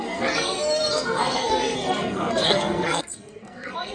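Several voices talking over one another, children's among them. The sound drops abruptly a little after three seconds in, leaving fainter voices.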